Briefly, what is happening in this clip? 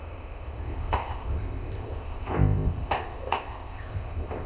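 Takeuchi mini excavator's diesel engine running steadily, with about half a dozen sharp clicks and knocks at irregular intervals as the machine works its boom and bucket.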